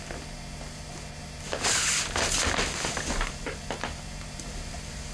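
Footsteps on crinkling plastic sheeting, with scattered light ticks and a louder rustle of plastic about one and a half seconds in, performed as a foley take of walking on plastic and kneeling down.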